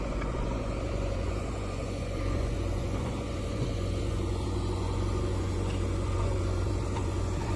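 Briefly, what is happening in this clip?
JCB 3DX backhoe loader's diesel engine running steadily as the machine works.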